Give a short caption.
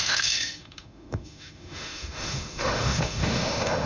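Petgugu smart pet feeder dispensing dry kibble.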